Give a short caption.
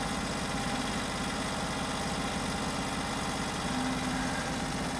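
Engine of a Norwood LumberPro HD36 portable bandsaw mill running steadily as its band blade saws slowly through a large gum log.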